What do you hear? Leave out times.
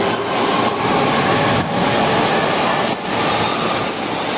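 Heavy rain and water pouring down make a steady rushing hiss, while an E231-series electric train's traction motors whine and rise in pitch as it accelerates along the platform.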